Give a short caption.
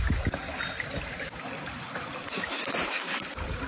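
A knife cutting through a crusty toasted bun on a wooden board.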